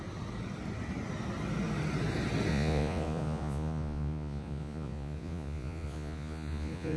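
Street traffic: a car passes on the road, its tyre and engine noise swelling to a peak about two and a half seconds in and then fading under a steady background of traffic. A voice starts near the end.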